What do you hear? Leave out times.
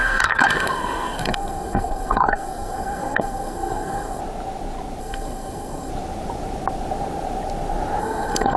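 River current heard through a camera held underwater: a muffled, steady rush with scattered sharp clicks and knocks.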